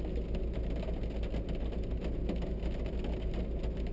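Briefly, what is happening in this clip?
Car engine idling at a standstill, heard from inside the cabin as a steady low hum, with rain falling on the car.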